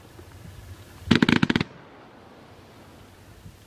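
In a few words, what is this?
firework cake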